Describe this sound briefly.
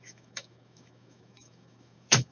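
Handling a stack of trading cards: scattered light clicks and slides of card on card.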